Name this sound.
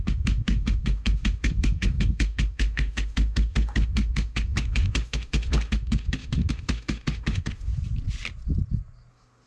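rag dabbing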